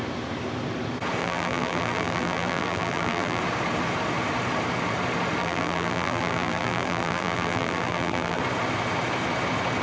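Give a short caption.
Steady engine noise of running fire apparatus.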